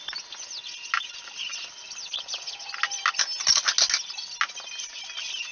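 Ceramic mugs and dishes clinking and knocking as they are picked up and restacked on a cabinet shelf, with scattered single clinks and a quick burst of clinks about three and a half seconds in.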